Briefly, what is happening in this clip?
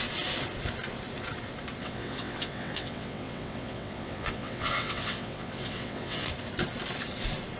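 Plastic clip bricks being pressed together and handled during assembly: scattered sharp clicks as small parts snap into place, with a few short soft rustles of fingers working the pieces.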